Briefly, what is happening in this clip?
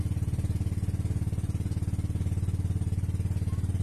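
Motorized outrigger boat's engine running steadily at cruising speed, a loud, even drone.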